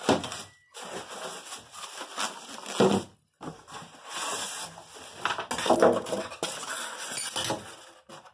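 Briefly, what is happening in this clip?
Polystyrene foam packing and a cardboard box being handled: irregular rubbing and scraping with occasional knocks, turning to a steadier run of scraping in the last part.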